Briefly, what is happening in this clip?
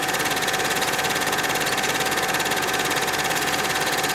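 A steady hissing drone with a constant high hum held on one pitch, unchanging.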